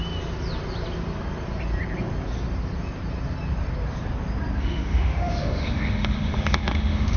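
Birds chirping and calling over a steady low rumble that grows slightly louder, with a few sharp clicks near the end.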